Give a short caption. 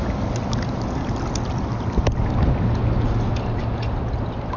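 River water rushing and gurgling steadily around a landing net at the water's edge, with a few light clicks of handling.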